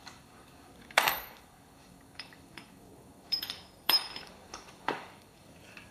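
A few sharp metal clinks and clanks, spaced a second or so apart, some with a brief ring: loose bolts and parts knocking against each other and against the engine as a generator is unbolted and lifted off a Ford flathead V8.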